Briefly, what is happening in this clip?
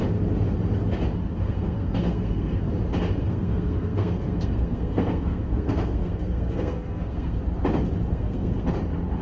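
JR West 521-series electric train running steadily at speed, heard from inside its cab: a continuous low rumble and hum, with frequent clicks from the wheels over the rails.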